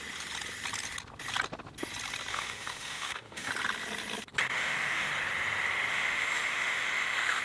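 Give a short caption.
Aerosol spray-paint can hissing as paint is sprayed onto a steel auger, in long passes broken by short pauses.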